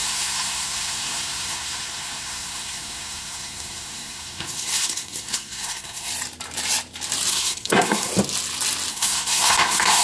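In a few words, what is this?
food mixing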